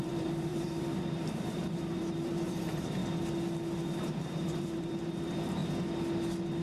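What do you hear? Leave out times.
Cabin noise of an Airbus A320-200 on the ground, its jet engines running at low power. It is a steady, unbroken hum with a strong constant drone and a faint high whine above it.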